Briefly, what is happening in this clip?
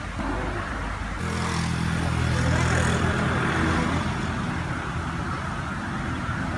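Road traffic noise.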